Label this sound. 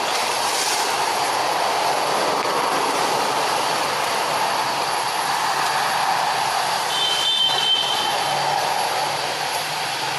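ambience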